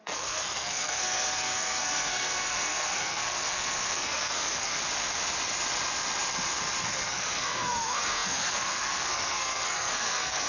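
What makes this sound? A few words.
chainsaw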